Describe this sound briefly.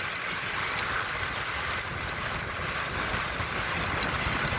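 Steady rushing noise of wind and a moving vehicle's engine and road noise.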